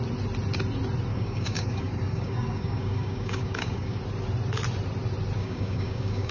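A long knife cutting along a tuna's rib bones gives off scattered sharp clicks, about seven in all, with a pair close together near the start and another in the middle. A steady low hum runs beneath.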